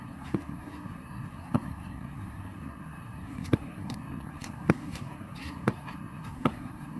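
A basketball bouncing on a hard outdoor court: seven sharp bounces at uneven spacing, coming closer together near the end.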